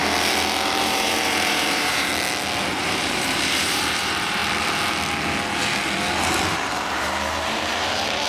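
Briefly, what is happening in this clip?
Engines of several offshore racing powerboats running hard as the boats accelerate away, the engine notes gliding up and down in pitch as they pass.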